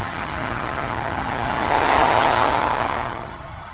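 A vehicle passing by: its noise swells to a peak about halfway through and fades away, over a steady low rumble.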